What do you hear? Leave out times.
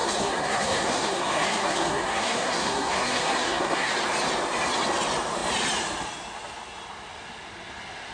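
Rajdhani Express LHB passenger coaches passing close at high speed: a loud, steady rush of wheels and air with a rhythmic clickety-clack of wheels over rail joints.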